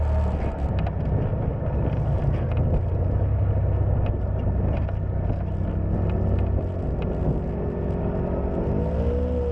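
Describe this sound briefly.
Side-by-side UTV engine running as it drives over a rough dirt trail, with scattered rattles and clicks from the machine over the bumps.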